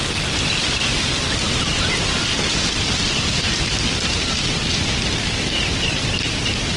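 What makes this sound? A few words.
fire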